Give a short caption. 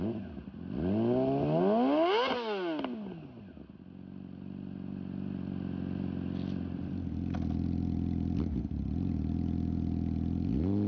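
2019 Yamaha R6's inline-four through an M4 Street Slayer slip-on exhaust with the muffler box (Y-pipe) deleted.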